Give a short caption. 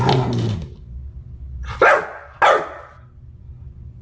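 Golden retriever puppy play-barking.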